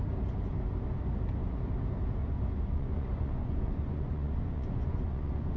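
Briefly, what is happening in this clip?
Semi-truck's diesel engine and tyres droning steadily while cruising, heard from inside the cab.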